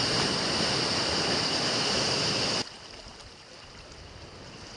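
Sea waves washing over a rocky shore, a steady hiss that suddenly drops to a much quieter level about three seconds in.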